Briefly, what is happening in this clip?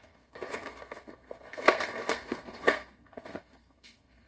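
Action figure's clear plastic blister packaging being opened by hand.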